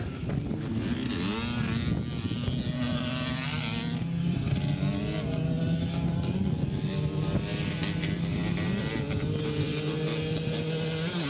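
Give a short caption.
Racing quad (ATV) engines at full throttle, the engine note climbing in steps as the gears are run through.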